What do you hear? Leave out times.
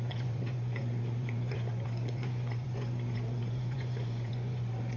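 Close-miked crunchy bites and chewing of a hash brown.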